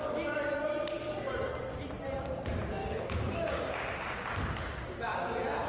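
Basketball bouncing on a hardwood gym floor in play, a few dull thuds in the second half, with players' shouts in the gym.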